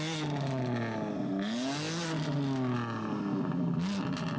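BMW M4 CS's turbocharged 3.0-litre inline-six with an aftermarket exhaust, free-revved three times while standing still. Each time the engine note climbs steeply, then falls back more slowly, with a rush of exhaust noise at the top of the first two revs.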